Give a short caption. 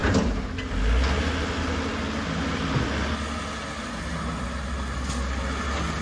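Hoa Mai dump truck's diesel engine running under load as the truck tips soil from its raised bed and pushes through loose dirt, the low rumble swelling and easing several times. A few sharp knocks sound over it.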